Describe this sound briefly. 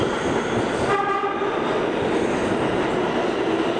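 R211A New York City subway train pulling out.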